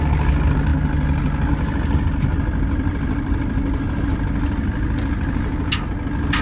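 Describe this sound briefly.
Boat motor idling with a steady low rumble, with a few light clicks and taps scattered through it.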